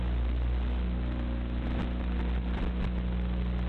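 Onboard sound of an E-flite UMX Habu's electric ducted fan running in flight, picked up by the plane's own FPV camera: a loud, steady rushing noise with a steady low hum underneath.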